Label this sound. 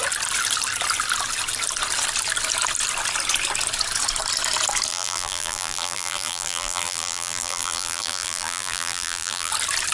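flowing water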